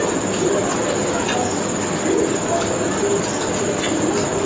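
Two people chewing mouthfuls of raj kachori, with faint crunches, and a low cooing sound about two and a half seconds in, over a steady high electrical whine.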